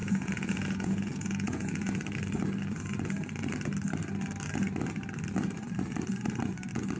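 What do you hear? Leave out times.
Fireworks barrage: many effects firing at once make a continuous loud roaring whoosh.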